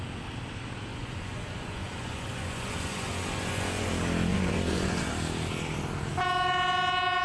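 Freight train running past with a steady low rumble that swells midway, then its horn sounds one loud, single-pitched blast lasting about a second.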